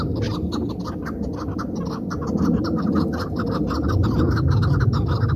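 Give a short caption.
Chukar partridge calling.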